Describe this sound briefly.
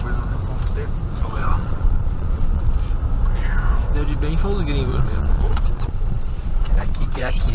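Inside a moving car's cabin: a loud, steady low rumble of road and engine noise.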